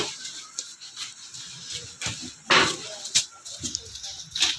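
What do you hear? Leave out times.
Scattered bumps, scrapes and rustles from a heavy white sack being hauled off a truck bed and carried on the shoulder.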